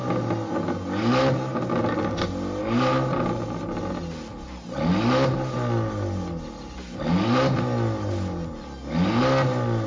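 Audi A5 revved six times in quick blips through an Armytrix valvetronic exhaust with the valves closed. Each blip is a rise and fall in the engine note, with idle between them.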